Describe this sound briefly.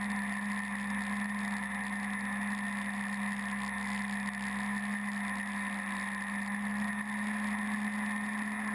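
Mini jet boat's engine and jet drive running steadily under way, with a constant drone and whine. Its pitch dips briefly a few times.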